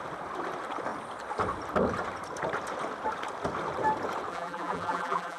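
River water running steadily around a drift boat, with a sharp knock about one and a half seconds in and a few lighter clicks.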